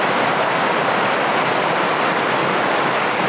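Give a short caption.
Small hillside stream splashing down over rocks, a steady rushing of water.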